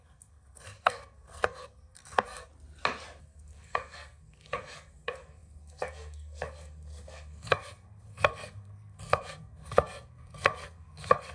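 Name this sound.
knife chopping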